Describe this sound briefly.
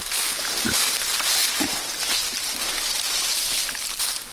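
Berkshire pigs rooting through dry pine straw and leaf litter: continuous rustling and crunching of the litter, with a few short low grunts.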